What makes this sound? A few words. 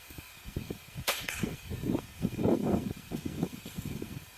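crossbow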